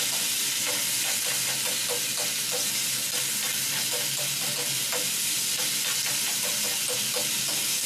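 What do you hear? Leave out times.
Sliced potatoes frying in hot oil in an iron kadhai.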